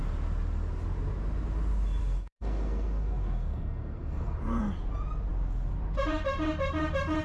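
Loaded truck's engine running with a steady low rumble as it drives slowly through traffic. From about six and a half seconds in, a vehicle horn sounds in a quick run of short toots, about four a second. The sound cuts out briefly about two and a half seconds in.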